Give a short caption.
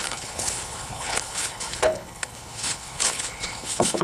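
A metal shovel digging and scraping in a fire pit of ashy charcoal: several sharp knocks and scrapes.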